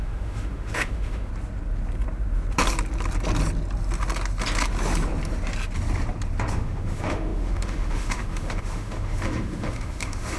Sollefteå, Sverige - Recycling paper and plastics
On the World Listening Day of 2012 - 18th july 2012. From a soundwalk in Sollefteå, Sweden. Recycling paper and plastics, a short discussion on recycling takes place around the containers. Recorded at the car parking place, recycling area of Coop Konsum shop in Sollefteå. WLD